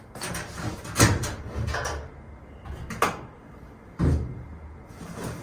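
About six separate knocks and clunks spread over several seconds, the loudest about one and a half seconds in.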